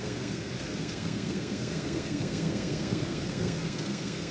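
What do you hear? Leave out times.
Rolling thunder rumbling over steady rain.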